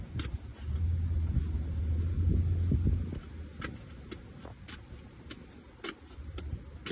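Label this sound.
snow shovel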